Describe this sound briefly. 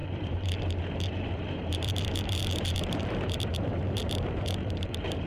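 Onboard sound of a vehicle riding along a winding road: a steady low drone with wind rushing and crackling over the microphone.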